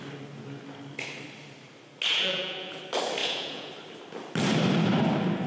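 A volleyball being struck by players' hands and forearms during a rally, about five sharp slaps a second or so apart, each echoing in the gymnasium.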